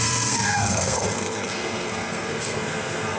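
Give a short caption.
Rotating-head industrial sewing machine stitching heavy jacket material.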